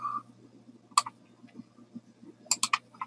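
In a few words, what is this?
computer mouse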